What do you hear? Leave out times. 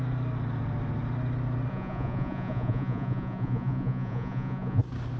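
M2A2 Bradley's diesel engine running, its pitch drifting slowly up and down.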